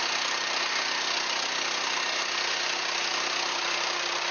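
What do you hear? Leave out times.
Woodland Mills HM130 Max portable bandsaw sawmill's gasoline engine running steadily, freshly started, as the saw head is brought up for the first cut.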